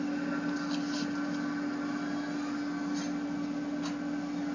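Automatic car wash machinery running with a steady hum, heard from inside the car, with brief hissing spatters of water spray against the car a few times.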